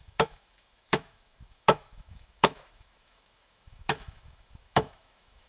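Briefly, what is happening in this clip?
Axe chopping wood.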